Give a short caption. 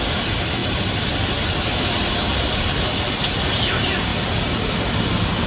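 Marinated pork tenderloin sizzling on a Weber electric grill's grate.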